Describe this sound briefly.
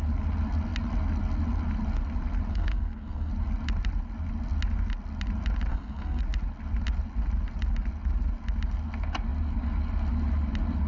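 Heavy wind buffeting on a bicycle-mounted GoPro's microphone while riding at about 40 km/h, over a steady tyre hum on the road. Scattered sharp clicks and rattles come through the whole time.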